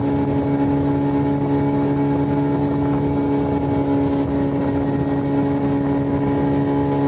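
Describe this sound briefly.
Outboard motor running at a steady, unchanging speed, a constant engine hum, as the small boat trolls a lure, with the hiss of water and wake beneath it.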